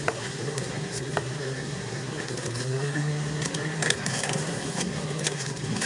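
Light metallic clicks and taps of parts and hand tools being handled on a truck diesel engine's cylinder head, over a steady low mechanical hum.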